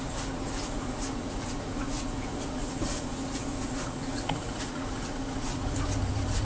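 Room tone: a steady low hum with hiss, and a few faint scattered ticks.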